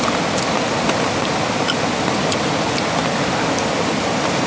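Steady rain: an even hiss with scattered sharp ticks of drops.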